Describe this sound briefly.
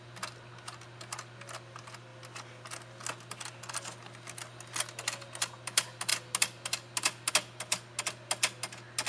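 Rapid, irregular clicking as the knob on the pool pump's metal clamp band is twisted and unscrewed by hand along its long threaded rod.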